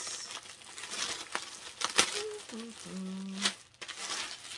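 Clear plastic polybag crinkling and crackling as a pair of sweatpants is handled and pulled out of it, with a sharper crackle about two seconds in. A short hum from a person's voice comes about three seconds in.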